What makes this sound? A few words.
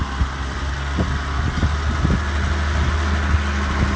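tractor engine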